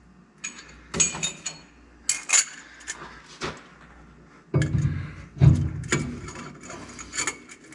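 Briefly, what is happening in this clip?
Steel differential parts (spool, ring gear and shims) clinking and clunking as they are handled and set into a 12-bolt rear axle housing: scattered light metallic clinks with several heavier clunks.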